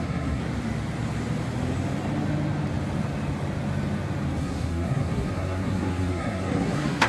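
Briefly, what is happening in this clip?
Liebherr R 984 crawler excavator's diesel engine and hydraulics working steadily under load as it digs, swings and dumps a bucket of earth into a dump truck, the engine note shifting with the load.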